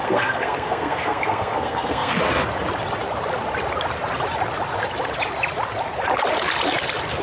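River water splashing: a short splash about two seconds in and a longer rush of splashing near the end, over a faint steady trickle.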